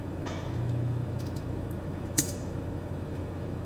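A few faint computer keyboard keystrokes over quiet room tone, with one sharper click about two and a half seconds in.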